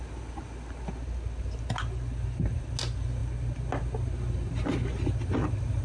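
Light clicks and taps of small plastic lip balm tubes being handled and set down on a glass cooktop, about six sharp clicks spread over a few seconds.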